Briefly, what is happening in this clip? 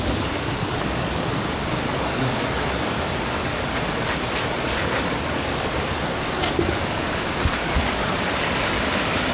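Steady rush of a waterfall and its stream, running high with rainy-season water, broken by a few brief knocks.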